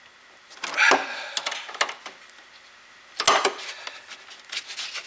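Wrench and battery terminal hardware clinking and knocking as the terminal connections are rechecked for tightness: a cluster of short clicks about a second in, then one sharp, loud knock about three and a half seconds in, followed by scattered lighter clicks.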